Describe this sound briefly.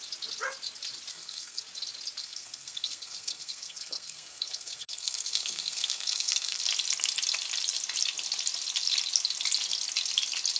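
Battered chicken pieces deep-frying in hot oil in a metal wok.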